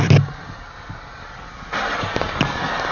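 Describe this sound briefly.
Fully involved structure fire crackling, with sharp irregular pops and cracks over a steady hiss.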